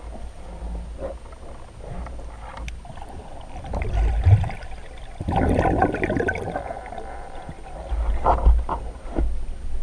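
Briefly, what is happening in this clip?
Water rushing and gurgling over an underwater camera housing as a free-diving spearfisher swims, with a steady deep rumble and swelling washes of noise.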